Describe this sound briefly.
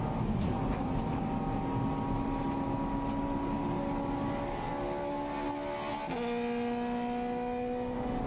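Scion FR-S race car's 2.0-litre flat-four engine at racing speed, heard from inside the cabin, pulling hard with the pitch rising slowly.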